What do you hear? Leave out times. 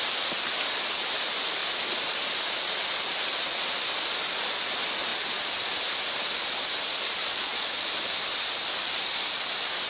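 Unuk River water rushing steadily over rapids, an even, unbroken hiss.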